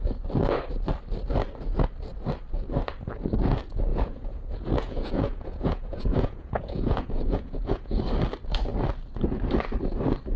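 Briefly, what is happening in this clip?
Close-miked crunching and chewing of a mouthful of powdery freezer frost.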